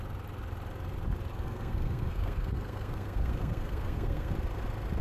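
Wind buffeting the microphone, a heavy, uneven low rumble that goes on without a break.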